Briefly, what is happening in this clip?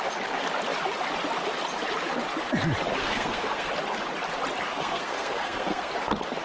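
Stream water rushing steadily past a small dam built across it.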